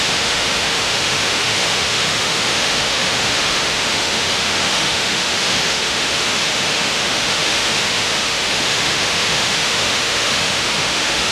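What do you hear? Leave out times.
Waterfall with several cascades rushing steadily down a rock cliff.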